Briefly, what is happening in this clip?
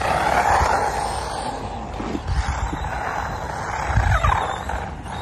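Small electric RC truck driving on asphalt, its motor whining with tyre noise.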